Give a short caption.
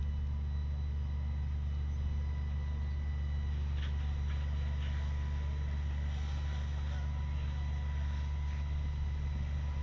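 Fire truck's diesel engine running steadily while it pumps water, a constant low drone with a faint high whine above it.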